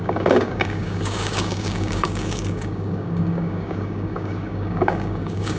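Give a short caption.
Hands crushing and crumbling a mix of wet charcoal mud and dry sand with small white stones in a plastic basin.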